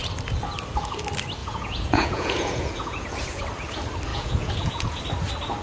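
Small birds chirping and twittering, with a fast, even trill through the second half and a single sharp snap about one and a half seconds in.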